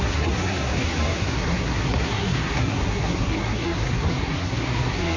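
Steady road traffic: a continuous low rumble of car and motorcycle engines and road noise.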